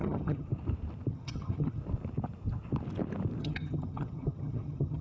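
Close-miked chewing of a coconut-coated strawberry, wet and irregular, with a few sharp clicks about one and a half and three and a half seconds in.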